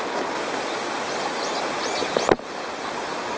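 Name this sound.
outdoor ambience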